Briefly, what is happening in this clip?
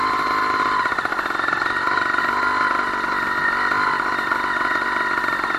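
Sherco 290 single-cylinder two-stroke trials motorcycle engine running under way, heard from on board.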